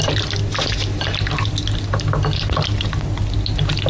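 Raw chicken pieces being mixed through a thick yogurt marinade in a bowl: a stream of irregular wet squelches and sticky little clicks over a low steady hum.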